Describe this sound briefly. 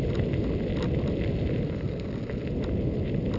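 Riding noise on a Xiaomi M365 electric scooter: a steady low rush of wind on the microphone and tyres rolling on pavement.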